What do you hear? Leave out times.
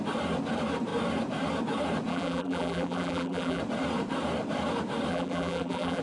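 CNC vertical machining center moving a marker in raster passes across paper.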